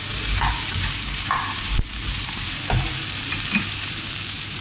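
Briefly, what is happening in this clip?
Vegetables sizzling steadily as they are stir-fried in a nonstick wok.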